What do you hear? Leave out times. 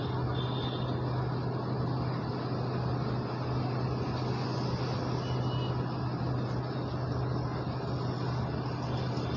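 Vehicle ride noise in city traffic.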